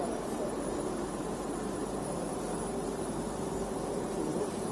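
Vega Altair folder gluer running: a steady, even mechanical noise from its belts and drives, with a thin high whine above it.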